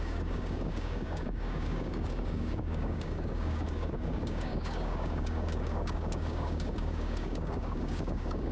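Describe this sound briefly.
Boat engine running steadily under way, with wind buffeting the microphone and scattered small clicks.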